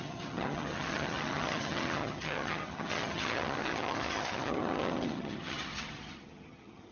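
Excavator bucket scraping along the steel floor of an open-top gondola rail car, dragging and scooping gravel aggregate with a loud, continuous scraping rattle over the excavator's engine. The scraping stops about six seconds in as the loaded bucket lifts clear.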